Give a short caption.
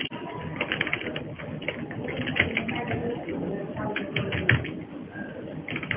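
Computer keyboard being typed on, keystrokes coming in quick clusters with short pauses between.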